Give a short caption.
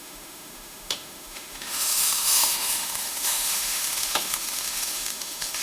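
Egg omelette sizzling in a stainless-steel frying pan as a spatula pushes and lifts it, with short scrapes and taps of the spatula against the pan. After a light tap.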